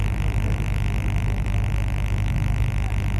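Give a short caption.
Steady running noise of a train: a deep, unchanging hum with a hiss over it.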